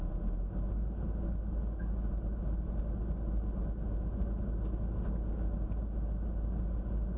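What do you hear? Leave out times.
Car engine idling steadily, heard from inside the stationary car's cabin as an even, unchanging rumble.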